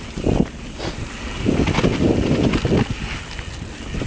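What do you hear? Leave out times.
Mountain bike riding fast down a dirt singletrack: continuous tyre noise and wind rumble on the microphone. Several louder bursts of rattling and clatter come as the bike goes over rough ground.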